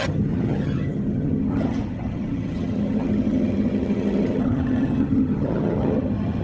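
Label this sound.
car engine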